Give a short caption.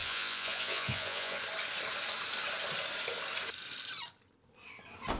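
Bathroom sink faucet running steadily into the basin, water splashing in the bowl.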